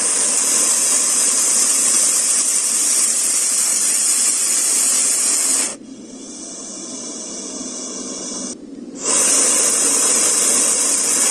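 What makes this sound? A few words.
hiss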